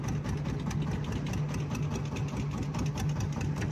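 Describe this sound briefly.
Fishing boat's engine running steadily with a fast, even beat.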